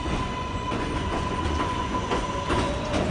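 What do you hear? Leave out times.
Kawasaki R188 subway trains on an elevated line, with a steady rumble and clatter of wheels on the track.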